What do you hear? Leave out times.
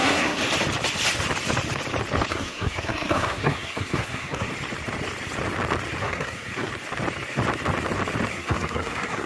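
Passenger train running along the track at speed, heard from on board.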